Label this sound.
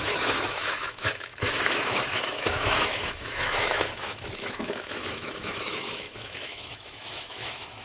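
plastic bag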